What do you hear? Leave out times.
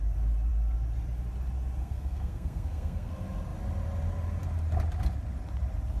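Cab of a 1987 Isuzu Pup pickup on the move: a steady low engine and road rumble, with the engine note rising and falling several times as the truck accelerates and shifts.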